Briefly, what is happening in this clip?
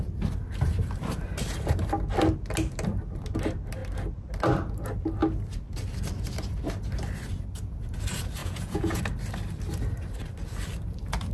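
Hand tools and metal engine parts being handled during an intake manifold removal: scattered clicks and knocks.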